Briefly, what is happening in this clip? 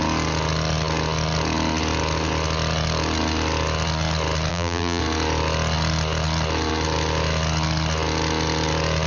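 Stihl petrol hedge trimmer running steadily at high speed while cutting a beech hedge.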